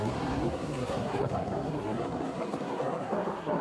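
Many voices shouting over one another around a rugby ruck, players and people on the sideline, with wind buffeting the microphone.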